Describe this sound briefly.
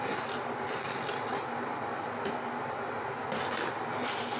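Fine sodium polyacrylate powder sliding off a plastic spoon onto a plastic sheet: soft, short rustling hisses in a few bursts as it pours.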